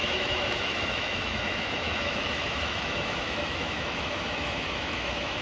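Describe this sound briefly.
Electric trains running past on elevated track, led by a JR Kyushu 883 series Sonic limited express, with a steady rumble of wheels on rail.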